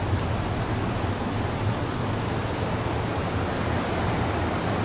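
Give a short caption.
Fast-flowing mountain river rushing over rocks in rapids: a steady, even rush of whitewater.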